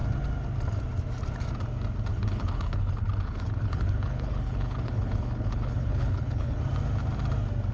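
ATV engine running steadily as the machine drives along a muddy dirt trail, a continuous low rumble with no pauses.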